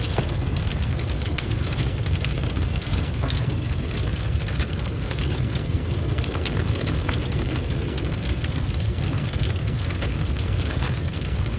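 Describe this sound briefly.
Burning wood fire, its logs crackling and spitting in a constant stream of sharp pops over a steady low rumble of the flames.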